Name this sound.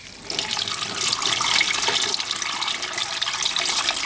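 water tap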